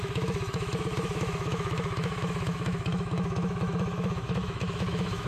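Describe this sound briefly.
Mini bike engine running steadily.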